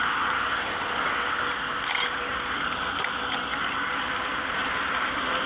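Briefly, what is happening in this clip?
Green John Deere tractor's engine running steadily as it drives along, with a steady hum under a wash of wind and road noise.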